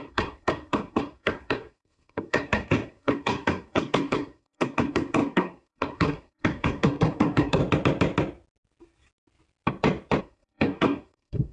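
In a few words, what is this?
wooden box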